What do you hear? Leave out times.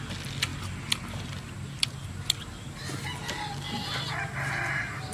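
Close-up eating sounds: chewing with sharp wet mouth clicks and smacks scattered through.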